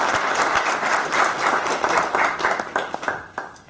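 Audience applauding, thinning to a few last claps and dying away about three and a half seconds in.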